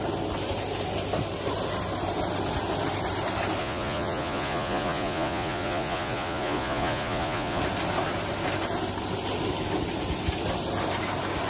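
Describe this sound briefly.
Tractor engine driving a corn threshing machine, running steadily and loudly: a constant engine hum under a dense hiss from the thresher.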